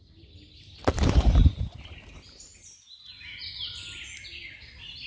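Pigeons' wings flapping in a loud burst about a second in, followed by birds chirping in many short, overlapping high notes.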